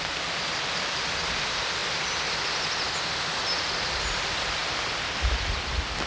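Steady rush of a stream flowing down a wooded ravine, with a few faint high bird chirps midway and a low buffet of wind on the microphone about five and a half seconds in.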